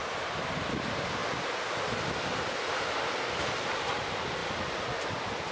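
Pacific Ocean surf breaking and washing up a sandy beach, a steady rushing noise, with wind buffeting the microphone in low, uneven rumbles.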